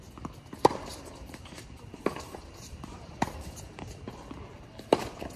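Tennis rally on a hard court: the ball is struck by rackets and bounces, five sharp pops, one about half a second in and two close together near the end.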